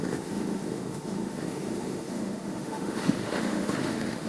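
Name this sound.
cat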